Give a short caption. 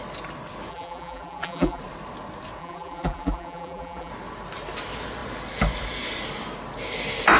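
Kitchen knife knocking and cutting on a wooden cutting board while food is handled and pushed onto a skewer: a handful of separate short knocks and clicks with soft squishy handling between them.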